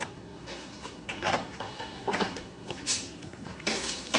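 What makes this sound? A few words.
foil wrapper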